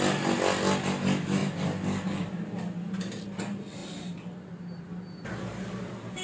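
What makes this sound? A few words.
vehicle engine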